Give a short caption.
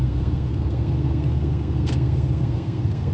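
Steady low rumble of a car driving on a wet road in the rain, heard from inside the cabin, with a few light clicks.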